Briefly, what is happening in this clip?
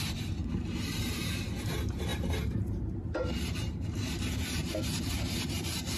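A hand scrubbing dirty window glass.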